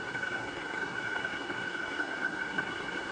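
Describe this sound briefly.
Aquarium equipment running: a steady electrical hum with a high, even whine over a light hiss, which does not change.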